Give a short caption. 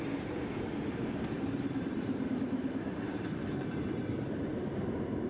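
ER9M electric multiple unit pulling out and passing close by, its wheels clattering over the rail joints.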